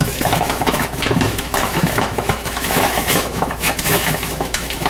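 Paper flour bag rustling and crinkling as flour is scooped out of it with a measuring cup, a dense run of irregular small scrapes and clicks that starts a moment in and goes on almost to the end.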